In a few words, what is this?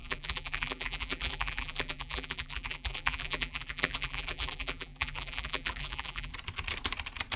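computer keyboard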